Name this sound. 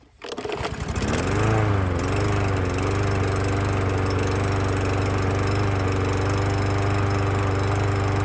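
lawn mower engine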